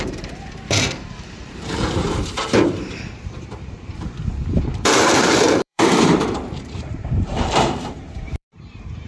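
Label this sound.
metal plates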